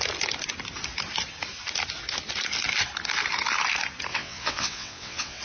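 Plastic snack wrapper crinkling in quick, irregular crackles as a macaque handles it while eating.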